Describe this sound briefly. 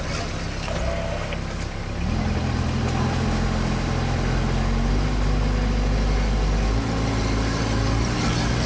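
All-terrain vehicle's engine running under load while crawling up a grassy gully.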